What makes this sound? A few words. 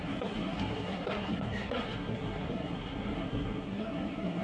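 train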